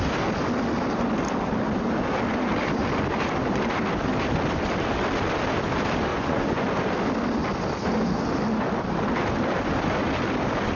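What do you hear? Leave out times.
Loud, steady wind rushing over the microphone of a camera on a bicycle descending a mountain road at speed, with a low hum that swells and fades several times.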